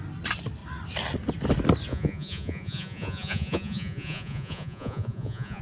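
Small metal hand trowel scraping and scooping loose potting soil in a fabric grow bag: a run of short scratchy strikes, thickest in the first couple of seconds, then lighter digging.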